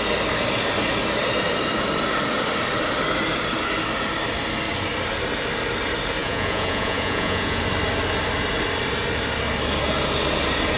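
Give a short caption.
Hand-held hair dryer running steadily, blowing a continuous hiss of air into a husky puppy's coat.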